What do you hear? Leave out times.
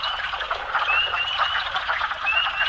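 Chorus of frogs calling together.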